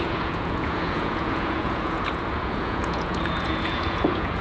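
Cooking oil being poured in a steady stream into a kazan, with a single light knock about four seconds in.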